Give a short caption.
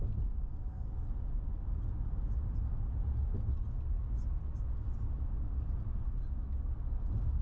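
Steady low rumble of a car's tyres and engine, heard from inside the cabin while driving.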